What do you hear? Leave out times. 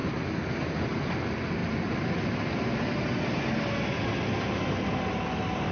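Heavy diesel machinery running.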